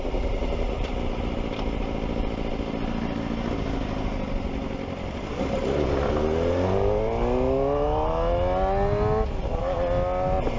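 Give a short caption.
Suzuki GSX-R600's inline-four engine pulling through the gears.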